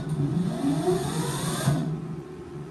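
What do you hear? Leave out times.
Drive motor of an Instron universal testing machine whining.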